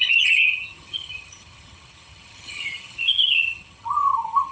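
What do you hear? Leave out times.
Zebra dove (perkutut) calling.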